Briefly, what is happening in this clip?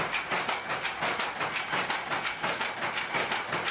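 Homemade bicycle-wheel bobbin winder running, its wheel, chain and spindle making a fast, even clattering rattle as it winds thread onto a bobbin.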